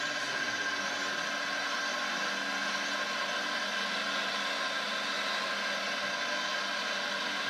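Scale RC hydraulic excavator (Liebherr R 960 model) running its electric hydraulic pump as it digs. The pump gives a steady, even whine while the boom and bucket work.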